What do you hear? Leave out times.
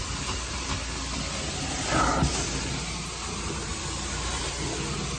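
Carpet extraction cleaning wand drawn in strokes across carpet: a steady hiss of water spray and vacuum suction over a low machine hum, with a few brief louder knocks or scrapes scattered through.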